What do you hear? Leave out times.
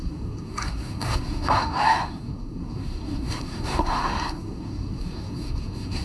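Chef's knife cutting tomatoes on a wooden chopping board.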